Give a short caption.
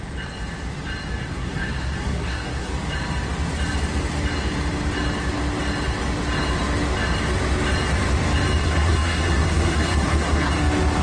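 Two GE Dash 9 diesel locomotives on a slow-moving freight train, their engine rumble growing louder as they come up and pass.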